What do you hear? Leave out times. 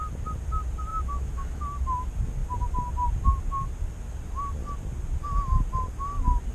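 A man whistling a tune, a long run of short notes moving up and down around one middle pitch, over a steady low rumble.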